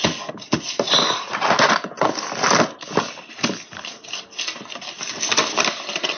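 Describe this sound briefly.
Paper rustling and crinkling with irregular small clicks as a sheet of legal-pad paper and a paper envelope are folded and handled.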